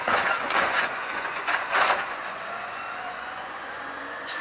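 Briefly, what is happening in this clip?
Automated side-loader garbage truck at work: the diesel engine runs under load while the hydraulic lift arm whines, and the cart bangs and knocks as it is set down and as another cart is tipped and shaken into the hopper.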